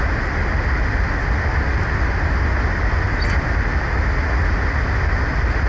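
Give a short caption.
Bald eagle calling.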